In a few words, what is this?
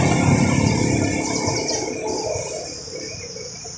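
bird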